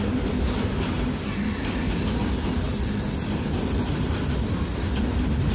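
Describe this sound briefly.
Covered freight wagons rolling past close by: a steady rumble of steel wheels on the rails, with faint clicks as the wheels cross rail joints.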